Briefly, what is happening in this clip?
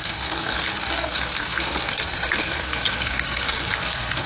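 Fish frying in hot oil in a pan: a steady sizzle dotted with many small crackling pops.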